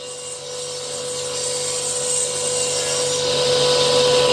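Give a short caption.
Sliding-table panel saw running with a steady hum while ripping a walnut board.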